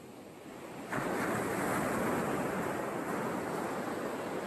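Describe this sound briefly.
Surf: small waves breaking and washing up a sandy shore.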